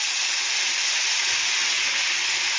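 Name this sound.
sizzling oil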